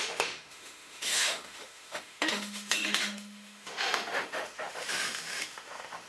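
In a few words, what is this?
metalworking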